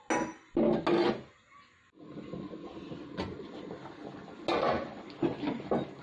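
A metal spoon clinking and knocking against a cooking pan, a few sharp strikes in the first second and a half and another near five seconds in, with the curry bubbling on the boil underneath from about two seconds on.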